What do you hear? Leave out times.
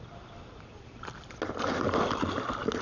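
Water sloshing and splashing around a fishing boat, with a few sharp knocks on the boat.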